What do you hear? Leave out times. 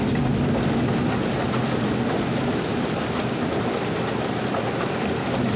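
Heavy rain falling steadily during a severe thunderstorm, an even hiss of rain.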